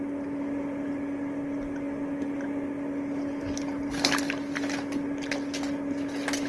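Plastic snack packaging being handled, a run of irregular crinkles and clicks starting about halfway through, the sharpest just after it begins. A steady low hum underneath.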